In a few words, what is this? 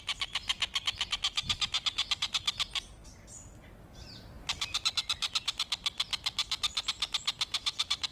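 dollarbird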